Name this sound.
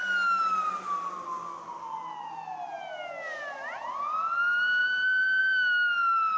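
siren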